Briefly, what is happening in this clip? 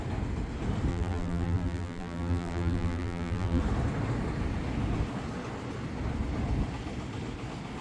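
Freight train crossing a steel truss bridge.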